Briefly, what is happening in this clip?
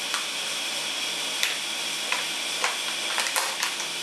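Handling noise on a frosted steel ice-cream cold plate: a metal spatula scraping and tapping across the frozen surface, and a clear plastic clamshell box crinkling and clicking as it is opened and set down. Many short scrapes and clicks over a steady hiss.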